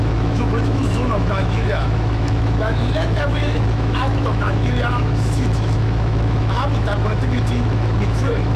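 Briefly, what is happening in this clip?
A man talks over a loud, steady low hum from the onboard equipment of a light-rail metro car standing at the station.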